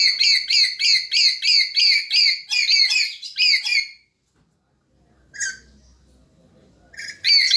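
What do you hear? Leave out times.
Lories (Lorius parrots) screeching.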